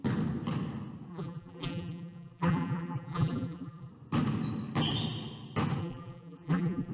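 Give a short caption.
Basketball dribbled on a hardwood gym floor.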